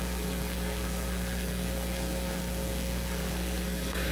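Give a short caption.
Low, steady electrical mains hum in the recording during a pause in the talk.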